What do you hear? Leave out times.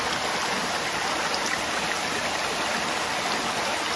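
Steady rush of a flowing stream, an even, unbroken water noise.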